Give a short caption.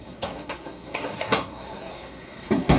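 Kitchen dishes, pots and utensils being handled at a sink, clattering and knocking in scattered sharp strikes.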